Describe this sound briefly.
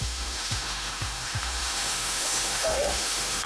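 Water poured from a bowl into a hot pan of sautéed diced vegetables, hissing and sizzling as it hits.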